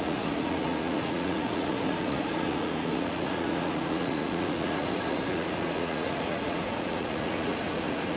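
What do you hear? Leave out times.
PVC garden-hose extrusion line running: a steady machine drone with a constant low hum from its electric motors and fans.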